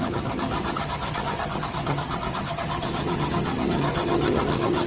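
Paintbrush rubbing quickly back and forth on cloth, blending a light pink over a coral petal: a faint, even, rapid scratchy rubbing.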